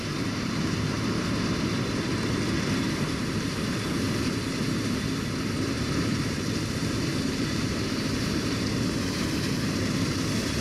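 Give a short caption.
Claas Lexion combine harvester running under load while cutting oilseed rape: a steady engine and machinery drone.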